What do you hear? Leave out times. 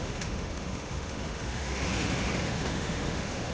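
Small electric motors of a radio-controlled toy excavator whining as it works its boom, arm and turntable, the pitch rising and falling in several spells.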